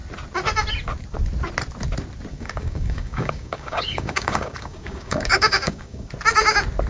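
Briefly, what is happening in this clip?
Young Saanen-cross goat kids bleating.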